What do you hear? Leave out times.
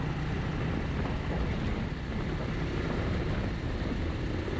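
Bristol 250 Classic motorcycle riding at a steady speed, with wind rushing over the microphone on top of a steady engine hum and tyre noise.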